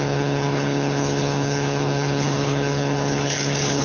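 Steady electrical mains hum with many even overtones. A brief rustle comes near the end.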